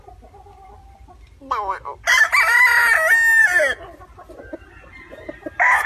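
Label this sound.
rooster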